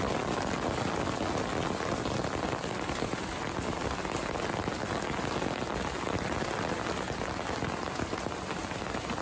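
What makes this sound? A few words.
rain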